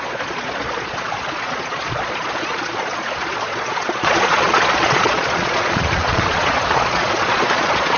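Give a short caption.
Mountain stream (Kościeliski Potok) rushing over rocks.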